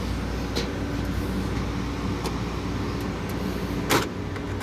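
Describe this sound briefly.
Carrier rooftop package unit running on a first-stage cooling call, its blower and compressor giving a steady mechanical hum. A few sharp clicks sound over it.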